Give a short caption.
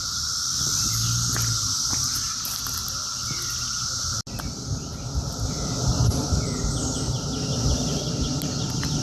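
Chorus of 13-year periodical cicadas: a steady drone holding one pitch, with a steady higher hiss above it and a few sharp clicks.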